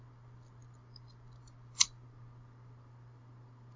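A single sharp computer mouse click about halfway through, with a few faint ticks before it, over near silence and a faint steady low hum.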